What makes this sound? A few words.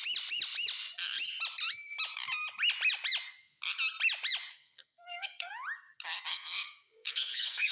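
parakeet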